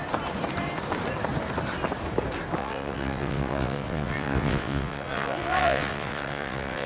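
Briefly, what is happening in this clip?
Indistinct chatter of spectators' voices, with scattered light taps and clicks throughout.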